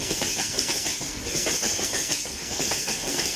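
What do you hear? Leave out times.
Freight train of open gondola wagons rolling past, the wheels clattering over rail joints in a steady repeating clickety-clack over a constant rushing hiss.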